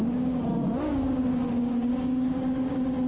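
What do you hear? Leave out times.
8-inch FPV freestyle quadcopter on two-bladed MasterAirscrew 8x4.5 props and Hyperlite 2807.5 1322 kv motors, heard from its onboard GoPro: a steady buzzing prop drone whose pitch swells and dips with each throttle change.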